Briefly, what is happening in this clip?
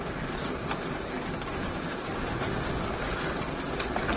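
Steady wind buffeting on the microphone and tyre rumble from a bicycle rolling along an asphalt bike path, with a few faint clicks.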